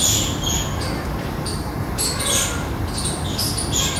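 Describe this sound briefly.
Many short, high chirping calls, repeating irregularly throughout, over a low steady rumble.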